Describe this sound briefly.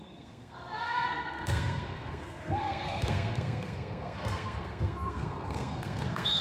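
Referee's whistle blowing for the serve.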